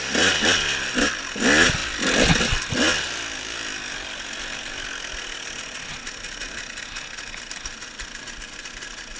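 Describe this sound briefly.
KTM EXC enduro motorcycle engine ticking over and being revved.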